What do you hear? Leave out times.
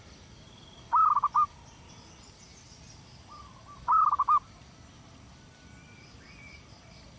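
Zebra dove (perkutut) cooing.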